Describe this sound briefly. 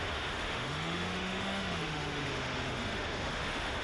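Aircraft engine noise on a landing approach: a loud, steady rush with an engine tone that rises and falls several times as the throttle is worked.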